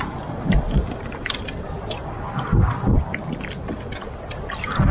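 Water knocking against the hull of a small outrigger canoe: a few dull low thumps, with faint small ticks in between over a low hiss as a handline is hauled in.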